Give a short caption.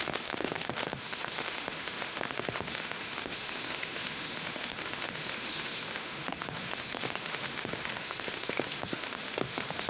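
Rain falling, with many irregular sharp drips and drops striking hard surfaces close by over a steady hiss. Faint high chirps come now and then.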